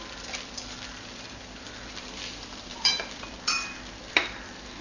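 A steel spoon stirring flattened rice in a stainless-steel pan over a faint, steady sizzle. About three seconds in come three sharp metallic clinks of the spoon against the pan.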